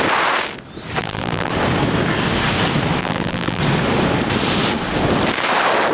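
Wind rushing over the camera microphone, a steady noise that drops out briefly about half a second in. A faint, thin, high wavering whine runs through the middle.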